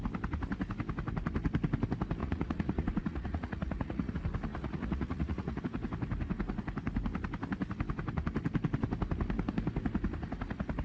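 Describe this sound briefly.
Steady, rapid rotor chop of a flying rotorcraft, running at an even level throughout.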